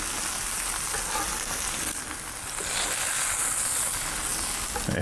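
Savoy cabbage rolls sizzling on the hot Klappo tabletop grill as they are lifted off with a spatula: a steady hiss that swells a little in the middle.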